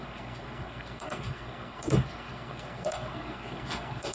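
Computer mouse clicking: sharp clicks in quick pairs, about one pair a second, starting about a second in.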